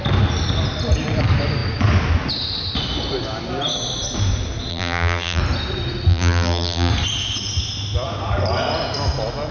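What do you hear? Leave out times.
Sound of an indoor basketball game in a gymnasium: players' voices calling out over the ball bouncing on the hardwood court, echoing in the hall.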